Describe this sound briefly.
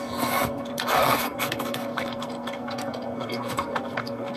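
Close-up eating and drinking sounds.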